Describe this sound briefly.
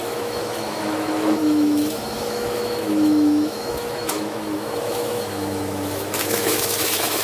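Bissell CleanView upright bagless vacuum running over carpet, picking up small crunchy debris with a light crunch and a few sharp crackles.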